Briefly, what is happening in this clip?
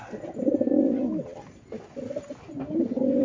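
Domestic highflyer pigeons cooing over and over.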